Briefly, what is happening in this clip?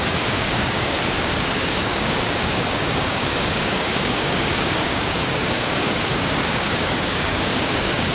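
Steady, unchanging hiss of static noise, strongest in the high end, with no distinct events in it.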